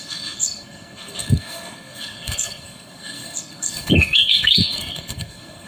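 Ruby-throated bulbul giving short, high chirps that slide downward, then a louder quick run of chirps about four seconds in. A few dull thumps fall among them, one about one and a half seconds in and two during the louder run.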